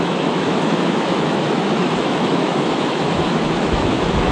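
Small mountain river running shallow and fast over rocks: a steady rushing of water through riffles.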